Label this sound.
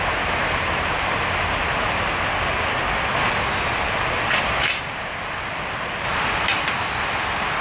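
bamboo sticks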